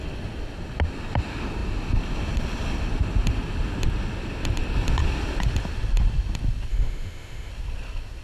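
Wind rumbling on the microphone over the wash of surf on the sand, with sharp clicks and knocks from a spinning reel and rod handled right at the camera: two loud ones a little over half a second in, then a scatter of lighter ticks.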